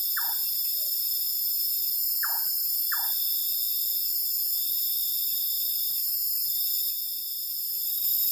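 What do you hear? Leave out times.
Night insect chorus of crickets, a steady high-pitched trilling throughout.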